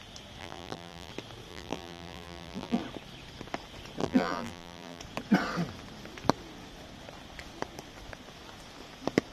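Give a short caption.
Rain pattering on an umbrella.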